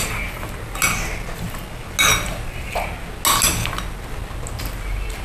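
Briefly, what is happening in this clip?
Metal spoon clinking against a glass bowl while stirring diced vegetables.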